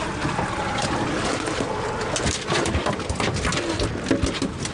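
Scattered sharp knocks and thumps on a fiberglass boat deck, over a steady hiss of wind and sea.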